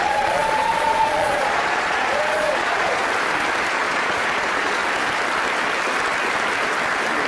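Audience applauding steadily at a curtain call, with a few faint cheers over it in the first three seconds.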